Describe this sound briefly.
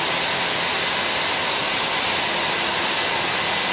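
Milwaukee wall-mounted core drill running steadily as it bores into the wall: a loud, even motor noise that does not change.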